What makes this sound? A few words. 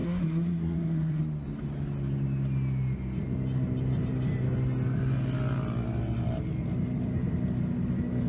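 car engine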